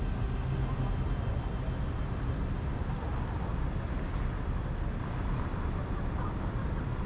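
Steady road and traffic noise from a car driving on a city street: a constant low rumble of engine and tyres.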